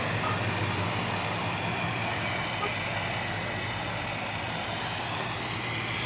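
Steady outdoor traffic noise with a low engine drone.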